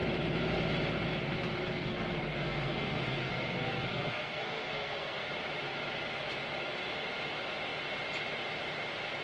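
Cabin noise of a city bus's Cummins ISB6.7 inline-six diesel running on the move, heard from inside among the passengers. About four seconds in, the low engine hum falls away sharply, leaving a quieter steady cabin rumble.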